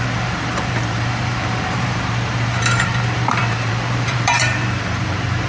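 A few sharp clinks and knocks of the old clutch fan and its plastic shroud bumping against the radiator and engine parts as they are worked out of the engine bay, over a steady low hum. The loudest knock comes about three seconds in.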